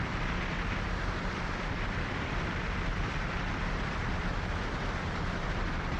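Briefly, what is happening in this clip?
Cessna 182's six-cylinder piston engine and propeller droning steadily in flight: a constant low hum under a rush of air noise.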